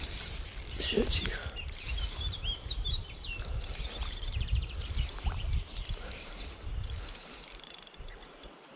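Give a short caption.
Shimano Sephia spinning reel being cranked to fish a topwater lure back: fine rapid clicking of the reel over a low rumble of wind and handling on the body-worn camera.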